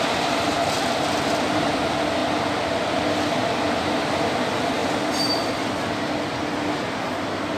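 WAP-4 electric locomotive and ICF passenger coaches rolling slowly past, a steady rumble of wheels on rail with a low hum that keeps cutting out and coming back. A brief high squeak about five seconds in.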